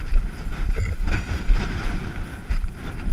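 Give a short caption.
Wind buffeting the microphone in gusts, over the rumble and rattle of a mountain bike rolling down a loose, rocky track.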